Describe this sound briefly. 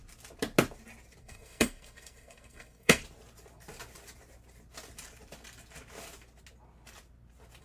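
A cardboard box being opened by hand. There are a few sharp snaps and knocks from the flaps.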